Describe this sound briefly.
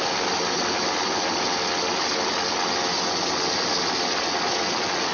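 A steady rushing noise with faint steady tones, unchanging throughout.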